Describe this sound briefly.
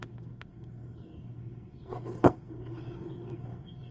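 Light metallic clicks and taps from a 2 mm hex driver turning button-head cap screws through aluminium wing buttons into a plastic RC car wing.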